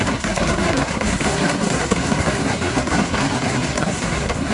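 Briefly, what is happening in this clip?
Fireworks exploding in a rapid, unbroken barrage, the bangs coming so close together that they run into one continuous din.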